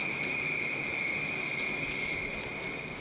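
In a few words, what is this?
maglev train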